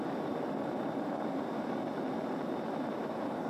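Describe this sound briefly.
Gas torch flame hissing steadily while it heats a soldered joint.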